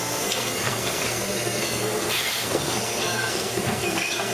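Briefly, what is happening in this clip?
A GAI wine bottling line running: a steady mechanical hum from the filler and capsuling machinery.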